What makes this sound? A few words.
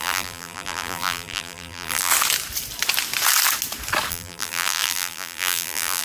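footsteps in leaves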